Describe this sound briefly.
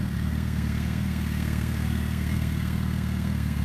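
2014 Suzuki Hayabusa's 1340 cc inline-four idling steadily through a Coffman's aftermarket exhaust.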